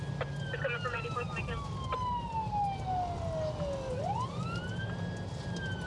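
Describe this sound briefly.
Police siren wailing.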